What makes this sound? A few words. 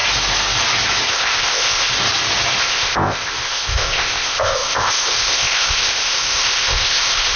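frying pan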